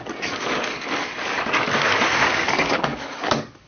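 Cardboard box sleeve being opened and a display tray slid out of it: a continuous rustling scrape of cardboard with small knocks, stopping about half a second before the end.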